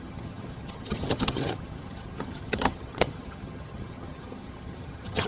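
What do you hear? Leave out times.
Large cardboard shipping box being opened and handled: rustling and scraping of cardboard flaps, with a few short sharp knocks, over a steady background hum.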